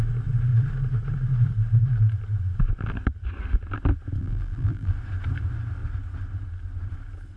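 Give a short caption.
Strong typhoon wind buffeting the camera microphone.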